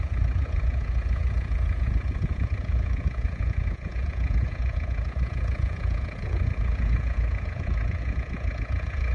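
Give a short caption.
McCormick International tractor engine running steadily under load while pulling a mounted plough through the soil, growing louder as it draws near.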